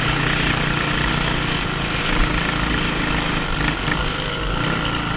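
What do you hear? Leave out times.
Off-road motorcycle engine running under way on a dirt trail, picked up close by an action camera on the bike.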